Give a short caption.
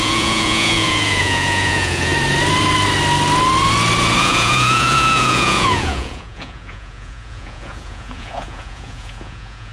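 Off-road vehicle engine.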